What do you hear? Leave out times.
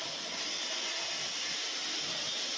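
Steady rasping din of hand files and hacksaws working metal at bench vices, many strokes blending into one continuous hiss.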